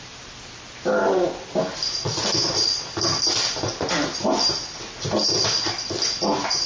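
Toy poodle play-growling in short bouts while wrestling a cat, starting about half a second in, with scuffling on a wooden floor.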